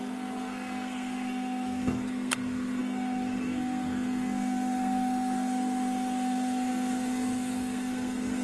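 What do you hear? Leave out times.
Asahi-type high-speed tubular centrifuge running at speed, around 15,000 rpm: a steady humming whine that holds one pitch.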